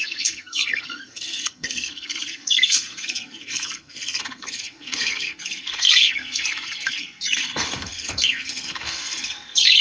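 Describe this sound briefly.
Budgerigars chirping and chattering in a quick, irregular stream of short, sharp calls and squawks, over a faint steady low hum.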